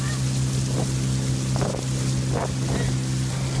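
Motorboat engine running at a steady, unchanging pitch, with water splashing and wind on the microphone.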